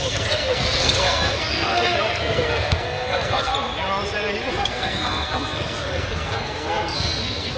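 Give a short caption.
Basketball game in a gym: a ball bouncing and sneakers on the hardwood court amid indistinct voices of players and spectators.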